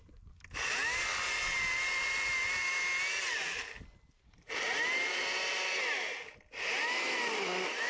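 Stihl MSA 120C battery-electric chainsaw running in three bursts while cutting up small fallen branches: the motor and chain whine rises as the trigger is pulled, holds steady and winds down each time. The pitch sags briefly in the last burst as the chain bites into wood.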